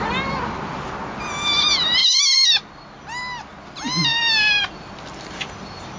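Young kittens mewing: four high-pitched cries, the loudest and longest a wavering one from about one and a half to two and a half seconds in.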